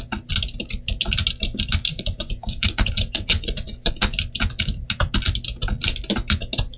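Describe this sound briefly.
Steady, fast typing on a Gamakay TK75 mechanical keyboard with Pegasus silent linear switches, a steel plate and dye-sub PBT Cherry-profile keycaps: a dense, unbroken stream of keystrokes.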